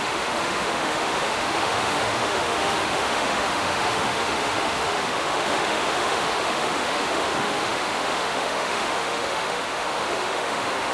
Rue de La Muraille, Vions, France - Remoux du Rhône
Sous le pont ferroviaire de Vions, à l'écoute des remous du fleuve autour des piles du pont, belle vue en perspective à cet endroit près d'une règle de mesure du niveau.